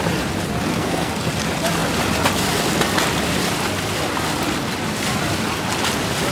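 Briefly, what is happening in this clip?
Small passenger boat's engine running with its propeller churning the water, heard as a steady low hum under a constant wash of water, with wind on the microphone.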